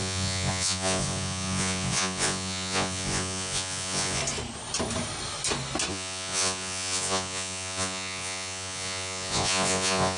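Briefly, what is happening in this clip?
Wire grill rack and galvanized sheet-metal box clinking and rattling as the rack is fitted on and the box is handled, with scattered sharp metal clanks.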